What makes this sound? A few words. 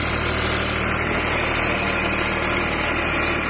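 tractor engine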